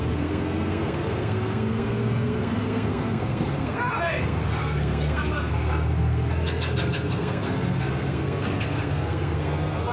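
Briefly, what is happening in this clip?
Minibus engine and road noise heard from inside the cabin while driving.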